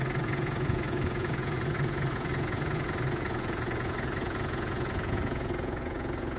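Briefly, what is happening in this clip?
Mitsubishi Kuda diesel engine idling steadily, heard from the open engine bay.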